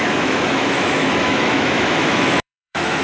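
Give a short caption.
Steady noise of a stationary WAP7 electric locomotive, its cooling blowers and auxiliaries running as it stands ready.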